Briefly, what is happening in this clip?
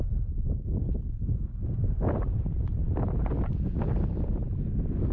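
Wind buffeting the microphone in a steady low rumble.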